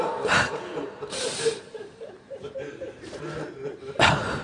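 A man weeping quietly: a few sniffs and catching breaths, the strongest near the end.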